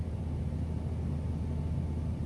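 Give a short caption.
Cabin noise of a Dash 8-300 turboprop airliner on approach: its Pratt & Whitney Canada PW123 engines and propellers make a steady, loud, low drone.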